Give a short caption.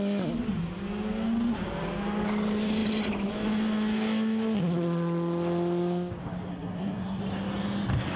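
Turbocharged four-cylinder rally cars at full throttle on a stage, one after another. The revs climb, hold and drop again through quick gear changes, with sudden cuts between cars.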